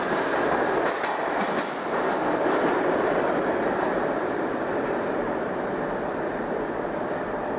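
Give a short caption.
R68 subway train pulling out along the station platform and into the tunnel.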